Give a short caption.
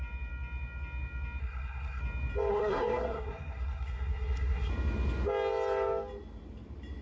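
Freight locomotive horn, MEC 7541's Nathan K5LA (listed as fouled), blowing the grade-crossing signal of two long, one short and one long blast over the steady rumble of the moving train.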